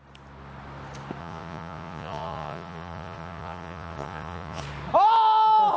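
Open-air ambience with a steady low hum and a few sharp clicks. About four and a half seconds in, a man gives a loud shout, holding one pitch for most of a second.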